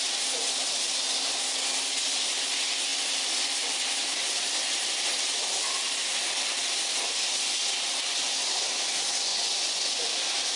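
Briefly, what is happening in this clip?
Steady din of a row of CNC machining centers running on a shop floor.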